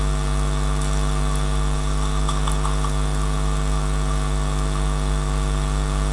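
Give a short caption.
Steady electrical mains hum with a buzz of evenly spaced overtones, picked up by the recording microphone; it does not change throughout.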